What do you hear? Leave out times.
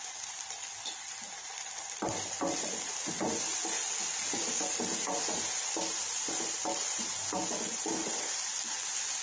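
Onions and ginger-garlic paste sizzling in hot oil in a non-stick kadai.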